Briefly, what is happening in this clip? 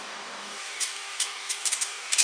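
A few light clicks and taps from hands handling a flexible plastic dust collection hose and perforated metal strapping being fitted around it.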